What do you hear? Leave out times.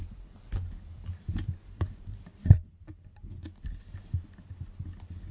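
Irregular light clicks and soft knocks of a cat moving about on a wooden floor right next to the camera, with its paws and body bumping close to the microphone.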